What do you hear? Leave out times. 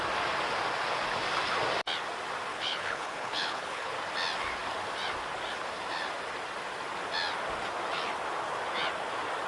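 Steady outdoor background hiss.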